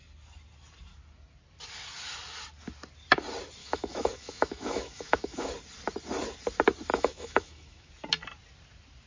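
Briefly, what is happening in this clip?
Long thin wooden rolling pin (oklava) rolling bread dough on a floured wooden board.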